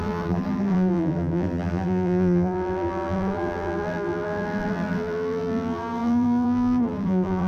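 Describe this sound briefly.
Renault Clio 2 RS race car's 2.0-litre four-cylinder engine heard from inside the cabin: a steady low idle.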